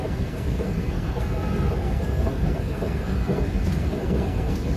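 New York City subway train running: a steady low rumble with a few faint clicks.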